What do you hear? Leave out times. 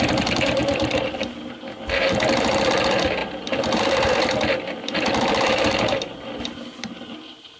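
Longarm quilting machine stitching, its needle running in rapid strokes that speed up and slow down as the machine head is guided along a quilting ruler.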